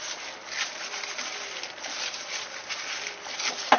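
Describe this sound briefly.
Flour-and-water dough being kneaded by a plastic-gloved hand in a stainless steel bowl: soft squishing and glove crinkle, over a steady hiss.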